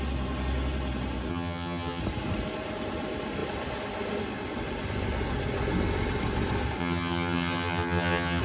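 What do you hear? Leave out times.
Diesel engine of a Foden six-wheel-drive army lorry driving up and pulling in close, its note rising and falling with the throttle and growing louder as it nears.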